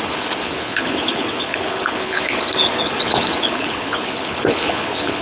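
Birds chirping over a faint outdoor background, with a few light knocks as split pine pieces are handled and one sharper wooden knock about four and a half seconds in.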